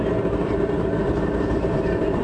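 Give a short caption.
MRT Line 3 train running along the track, heard from inside the carriage: a steady running noise with a few constant tones held throughout.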